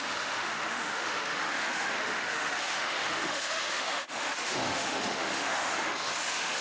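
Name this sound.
ice skates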